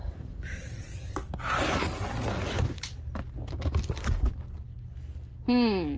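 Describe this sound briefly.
A cardboard shipping box being opened by hand: packing tape torn off in noisy rips.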